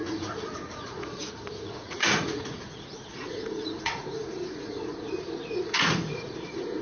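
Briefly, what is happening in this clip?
Domestic pigeons cooing steadily in a wire-mesh loft as they are handled and caught. A few sharp claps stand out.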